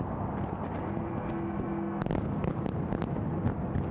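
Fireworks display: continuous overlapping bangs of bursting shells, with a cluster of sharp cracks a little past the halfway point.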